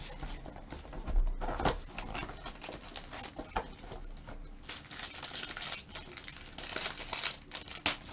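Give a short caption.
Plastic shrink wrap being torn and crinkled off a sealed trading-card box, with irregular crackles and a few sharper ones.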